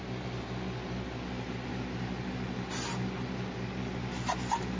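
Steady electric hum of a shop fan running, with a couple of short squeaks of a Sharpie marker on a wooden board about four and a half seconds in.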